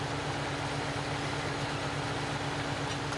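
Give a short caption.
An engine running steadily at idle, a constant low drone.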